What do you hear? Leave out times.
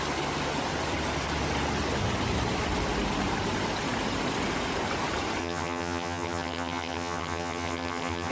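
Shallow rocky creek rushing and splashing over stones in a small cascade: a steady rushing noise.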